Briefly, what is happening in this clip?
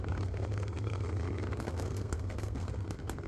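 Large fireworks display: dense, rapid crackling and popping of glittering shells over a steady deep rumble.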